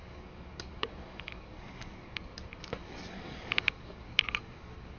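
Irregular light clicks and ticks, a dozen or more, bunched together about four seconds in, over a faint steady background.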